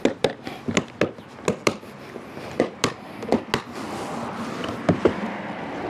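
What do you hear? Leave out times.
Latches of a Pelican hard case being snapped shut one after another.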